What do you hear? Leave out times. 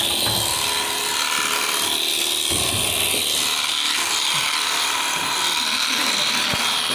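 Electric shearing handpiece running steadily, its comb and cutter buzzing and rasping as they clip through alpaca fleece.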